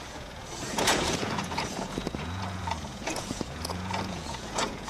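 Off-road competition truck's engine revving in short rising and falling bursts while the vehicle knocks and bangs on rock, heard from inside the cab; a sharp bang about a second in is the loudest.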